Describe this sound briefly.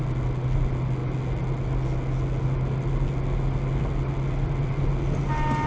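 Car's engine and road noise heard from inside the cabin while driving.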